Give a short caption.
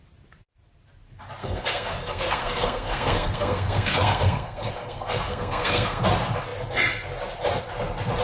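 Sizzix Big Shot die-cutting machine being hand-cranked, with steady grinding and frequent clicks as the cutting plates pass through the rollers.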